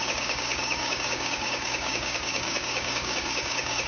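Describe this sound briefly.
Electric starter cranking over a Tao Tao 50cc GY6 (139QMB) scooter engine in a fast, even chug, not firing because its charge coil is disconnected for testing.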